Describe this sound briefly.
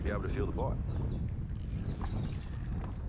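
Wind buffeting the microphone and water against a kayak hull, a steady rumble.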